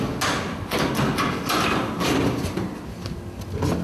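Basenji puppy pawing and scraping at the wire mesh of a chinchilla cage: a run of sudden scrapes and rattles, the loudest about two seconds in, then quieter.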